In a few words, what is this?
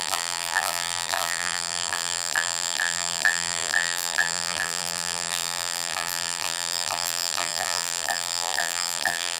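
mallet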